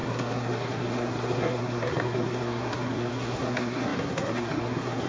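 Steady hum and hiss of fishroom equipment, aquarium pumps running, with a few faint clicks and rustles from handling a plastic fish bag.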